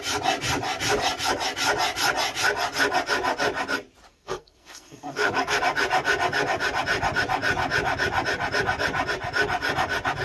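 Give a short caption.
A coarse mesh rasp scraping wood in rapid back-and-forth strokes, carving the arm and belly contour of a guitar body.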